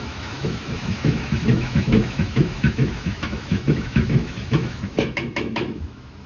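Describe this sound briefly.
Pork and squid sizzling in a hot carbon-steel wok, with a quick run of metal stirring strokes scraping and clanking against the wok.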